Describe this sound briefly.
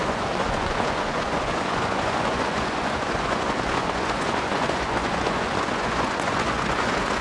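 Steady rain falling: an even hiss of rain, dense with small drop impacts.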